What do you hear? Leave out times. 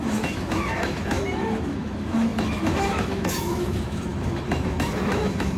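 Loaded rock hopper cars of a freight train rolling past over a grade crossing: a steady rumble with sharp wheel clacks over the rail joints and short, scattered squeaks and squeals from the wheels.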